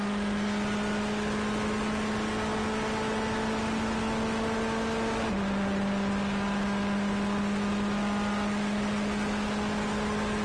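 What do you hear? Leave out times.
Nova Proto NP-01 prototype race car's Mazda four-cylinder engine, heard from inside the cockpit.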